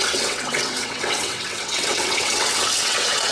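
A steady stream of water pouring and splashing into a ceramic bowl of uncooked basmati rice, filling it to wash and soak the grains.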